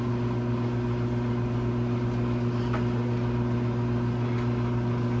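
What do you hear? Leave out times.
Commercial microwave oven running, a steady low electrical hum over a fan-like whir.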